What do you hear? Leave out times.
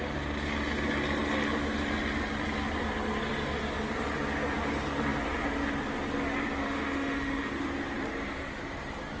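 Military helicopter flying low overhead.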